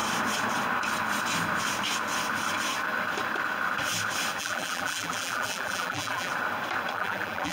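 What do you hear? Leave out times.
Cloth rubbing Briwax over a stripped pine door panel in repeated back-and-forth strokes.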